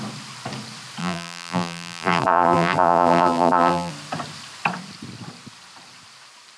Footsteps across the old bridge. Walking Holme
Kirklees, UK, 19 April 2011